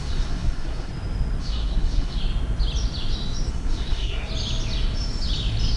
quite spring ambience in backyard, black cap (Möcnchsgrasmücke) and other birds
(Raspberry PI Zero / IQAudioZero / Primo EM172)